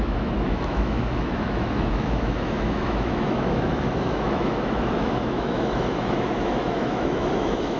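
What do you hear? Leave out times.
New York City subway trains (R143 and R160 cars) running through an underground station.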